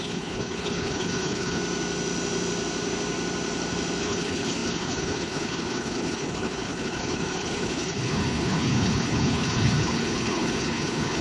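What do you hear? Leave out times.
Diesel-electric Class 230 D-Train's underfloor diesel generator engines running steadily at standstill, a constant humming drone.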